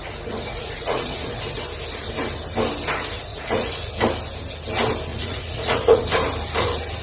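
Butter sizzling faintly in a preheated grill pan, a steady high hiss, while a silicone basting brush is swept across the pan's ridges in soft strokes about once a second.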